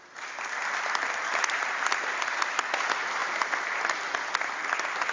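Audience applause: many hands clapping together. It starts about half a second in and tapers off near the end.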